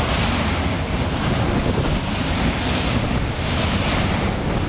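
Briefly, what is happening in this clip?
Freight train hauled by an Italian E412 and E405 electric locomotive pair running through at speed.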